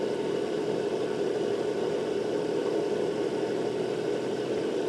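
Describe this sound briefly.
Jeweler's micro motor running steadily at constant speed, spinning a small lathe headstock and chuck through a rubber-band belt, with a hum centred in the mid range. A hand tool is shaving a wax blank turning in the chuck.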